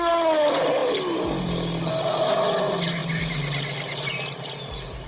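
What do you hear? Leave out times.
Elephant calling.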